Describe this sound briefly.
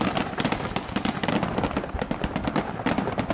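Aerial firework shells bursting in a rapid, continuous barrage, many bangs and crackles overlapping with no pause between them.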